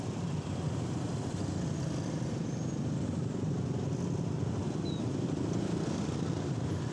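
Slow-moving motorcycle traffic: the rider's scooter and a crowd of surrounding scooters and motorbikes running at low speed, a steady engine rumble with road noise.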